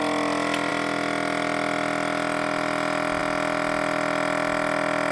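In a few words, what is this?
vacuum sealer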